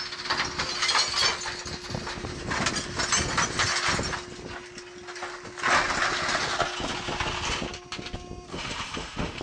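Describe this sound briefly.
Trash compactor running with a steady hum while its ram crushes a television, the casing and glass cracking and crunching throughout.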